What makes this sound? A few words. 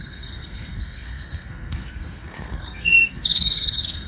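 bird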